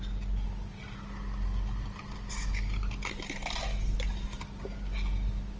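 Small craft scissors snipping by hand through thin white card, cutting out stamped leaves: faint, short snips, several in quick succession about two and a half to three and a half seconds in.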